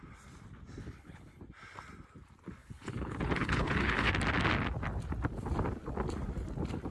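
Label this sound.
wind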